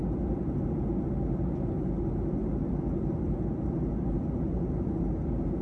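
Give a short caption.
Steady, low cabin noise of a jet airliner in flight, the even rush of engines and airflow heard inside the cabin.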